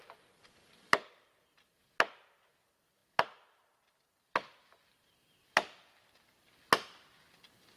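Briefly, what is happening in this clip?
Machete chopping into a dry, dead log.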